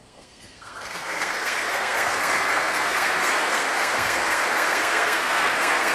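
A steady, even rushing noise with no pitch, swelling up about a second in and then holding level.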